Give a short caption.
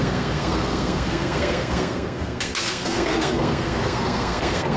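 Commercial bakery workroom.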